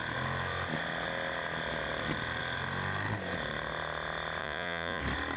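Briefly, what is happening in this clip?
450 cc four-stroke single-cylinder supermoto engine heard from an onboard camera, revving up and dropping back again and again through corners and gear changes, over a steady hiss.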